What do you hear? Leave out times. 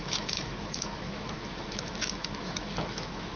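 Small scissors snipping through a thin food sheet wrapped in plastic film: a scatter of short, crisp snips.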